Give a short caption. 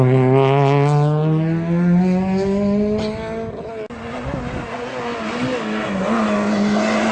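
Rally cars passing on a tarmac special stage, their engines dropping in pitch as they brake into corners and climbing again as they accelerate away, several passes one after another, with some tyre squeal.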